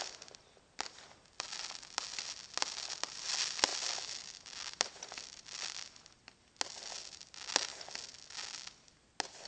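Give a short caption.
Aerial fireworks display: sharp shell bursts and long stretches of crackling from crackle-effect stars.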